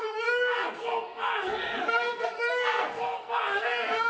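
Men's voices shouting a short phrase over and over in a loud back-and-forth, about one shout every second.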